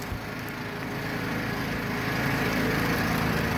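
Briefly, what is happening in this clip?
Small engine of an off-road buggy running while it drives over a rough dirt trail, heard from the seat.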